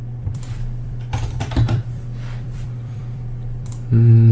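A few keystrokes and clicks on a computer keyboard, over a steady low hum. About four seconds in, a louder steady low hum starts and is the loudest sound.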